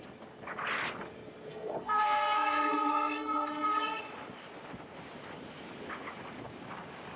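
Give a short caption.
Passenger train running with a steady rumble and irregular clatter of wheels over the rails.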